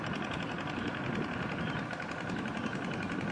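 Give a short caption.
Kubota ZT120 single-cylinder diesel on a two-wheel walking tractor, running steadily under load as its cage wheels churn through flooded paddy pulling a trailer.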